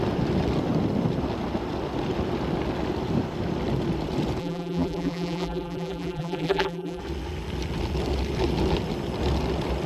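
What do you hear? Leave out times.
Mountain bike descending a loose gravel track at speed: tyres rumbling and crunching over stones, the bike rattling, and wind rushing over the camera's microphone.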